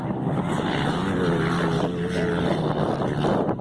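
Dirt bike engine running at varying revs, its note rising and falling.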